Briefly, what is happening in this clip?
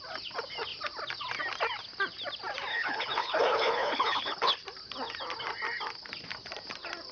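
A flock of chickens clucking as they peck feed from a plastic pipe trough, with dense rapid tapping of beaks throughout.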